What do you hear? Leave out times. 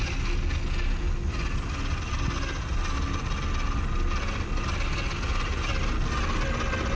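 Electric motor and two-speed gearbox of a WPL C74 RC crawler whining as it drives through snow.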